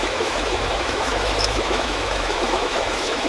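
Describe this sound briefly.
Steady rush of a flowing stream.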